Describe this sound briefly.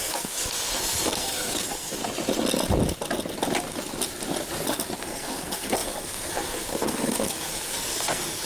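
Homemade pedal-powered trike snow plow with a 4-inch ABS pipe blade pushing snow: a continuous crunching and scraping of snow against the blade as it rolls along, with scattered clicks and knocks.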